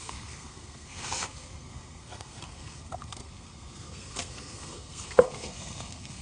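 Old flat-bed grain dryer running just after ignition, its burner and blower making a low steady rumble. A few brief scraping noises sound early on, and a single sharp click comes about five seconds in.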